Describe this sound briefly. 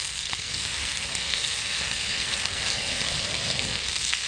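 A thick block of wagyu beef searing in a hot frying pan over a wood fire: a steady, dense sizzle.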